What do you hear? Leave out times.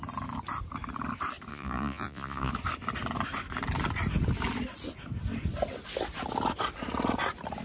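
Two American bully dogs play-wrestling, making dog noises in irregular bursts along with the scuffle of their bodies.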